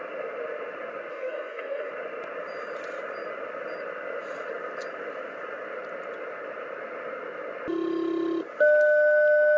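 Shortwave receiver in upper sideband, tuned to an HF air traffic control channel, giving a steady hiss of static between transmissions. About seven and a half seconds in, a SELCAL call sounds: two pairs of steady two-note tones, each about a second long. The second pair is louder and sets off a selective-calling alert in an aircraft.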